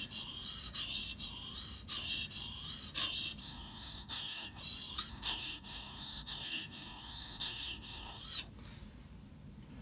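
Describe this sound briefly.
Steel hatchet blade ground back and forth on a wet whetstone, a steady rhythm of high scraping strokes.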